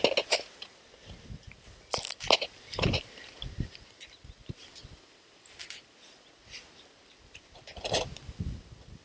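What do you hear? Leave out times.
Footsteps crunching over dry ground and plant litter, irregular and fairly quiet.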